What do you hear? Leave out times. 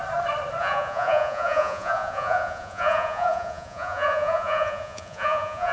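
A pack of beagles baying on a rabbit's track: many hound voices overlapping in rapid, repeated calls.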